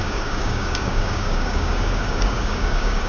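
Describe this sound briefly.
Car driving on a snowy road, heard from inside the cabin.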